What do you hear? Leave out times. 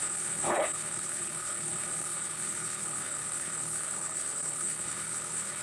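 Small model horizontal mill steam engines running steadily, a continuous mechanical whir over a steady high hiss.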